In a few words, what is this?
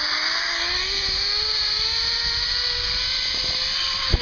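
zip line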